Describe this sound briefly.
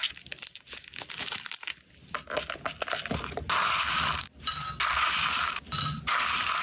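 Dry hamster snacks (pellets, puffed rice and small biscuits) clicking and clattering as they are handled and dropped into hard plastic boxes, with plastic snack bags crinkling. A dense run of small clicks and rustles, broken by a few short pauses.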